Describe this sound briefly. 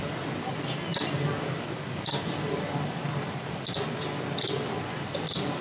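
Computer mouse button clicking, about seven faint clicks spaced unevenly, some heard as a quick double tick, over near-silent room tone.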